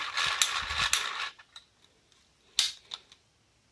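Rapid clicking and clattering of a helicopter model's tower being pushed and seated into its launch base, with a few dull handling knocks, lasting about a second and a half. Two sharp single clicks follow about three seconds in.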